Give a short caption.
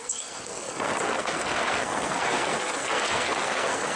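Wind rushing over the microphone of a bicycle-mounted action camera while riding, mixed with road and traffic noise.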